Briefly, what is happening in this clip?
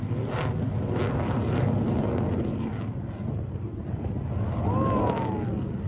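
Fighter jet flying overhead: loud, continuous jet engine noise.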